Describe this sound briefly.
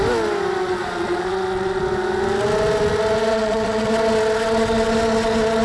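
Blackout Mini H quadcopter's electric motors and propellers whining steadily at flight throttle.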